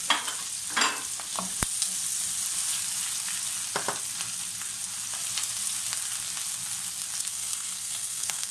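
Diced red onion and garlic sizzling in hot olive oil in a nonstick frying pan, a steady hiss. A few short knocks come in the first half as the pan is shaken on the gas burner.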